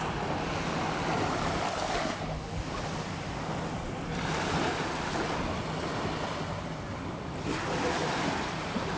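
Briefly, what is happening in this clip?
Small sea waves lapping and washing up on a sandy beach.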